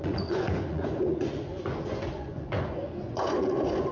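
Bowling ball crashing into the pins at the end of the lane, with the pins clattering as they scatter, starting a little before three and a half seconds in. Earlier, about half a second in, there are sharp knocks and a deep thump.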